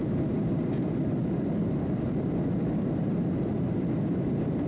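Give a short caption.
Cabin noise of a Boeing 737 jetliner climbing after takeoff: a steady, loud low rumble of the engines at climb power and air rushing past the fuselage.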